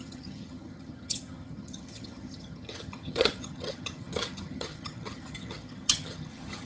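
Close-miked chewing of fork-fed chow mein noodles: soft wet mouth clicks and smacks, bunched around the middle, with a few sharper clicks, over a faint steady hum.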